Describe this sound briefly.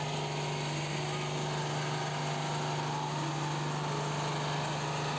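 Vehicle engine running steadily on a muddy hill road during a rope recovery.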